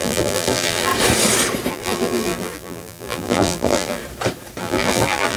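Cardboard subscription box being opened and handled: rustling and scraping of the box and packing, with small clicks and one sharp knock near the middle, the loudest sound.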